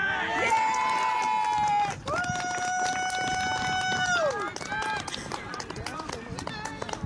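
Excited shouting and cheering as a goal is scored in a football match, with two long held shouts, the second lasting about two seconds and falling off at its end, then quieter scattered voices.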